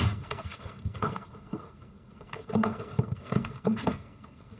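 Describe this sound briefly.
Cats scrabbling and scratching at the inside of a cardboard box, batting at a toy poked through a hole.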